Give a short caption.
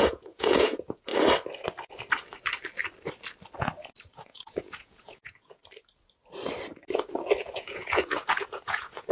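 Close-up eating sounds.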